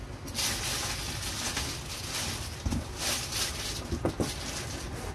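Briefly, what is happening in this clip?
Plastic packaging and cardboard rustling as items are handled and rummaged out of an open cardboard box.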